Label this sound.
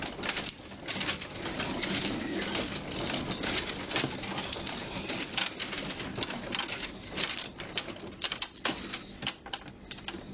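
mahjong tiles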